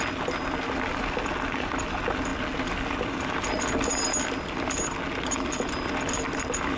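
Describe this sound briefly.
Mountain bike rolling over a gravel road: tyres crunching on loose stones and the bike rattling steadily, with light metallic ringing in short spells as the handlebar bell jingles over the bumps.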